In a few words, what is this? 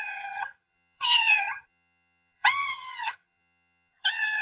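cat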